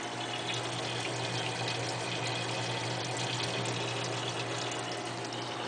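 Aquarium sump running: water pouring and splashing into the sump, over a steady low pump hum.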